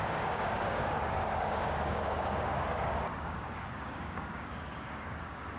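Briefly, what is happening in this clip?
Outdoor background noise.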